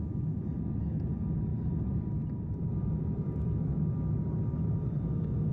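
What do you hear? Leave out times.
Steady loud rumble of an airliner heard from inside the cabin as it lands and rolls down the runway, with faint steady high tones that fade out in the later part.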